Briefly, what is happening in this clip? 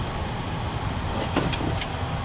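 Steady low hum of fans and equipment in the powered-up space shuttle's flight deck.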